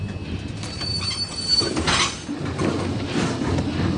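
A streetcar running along its rails, heard from inside the car: a steady rumble, with a thin high wheel squeal lasting about a second, starting about half a second in.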